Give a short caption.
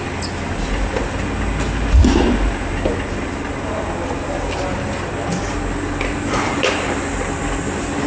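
Checkweigher conveyor running with a steady machine hum, containers knocking and clicking on the belts now and then.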